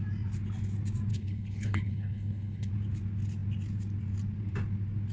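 Knife paring the skin off a ginger root: irregular short scrapes and clicks as the blade catches and cuts the peel, over a steady low hum.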